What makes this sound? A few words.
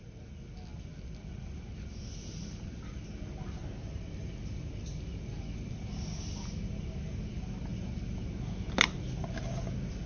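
room hum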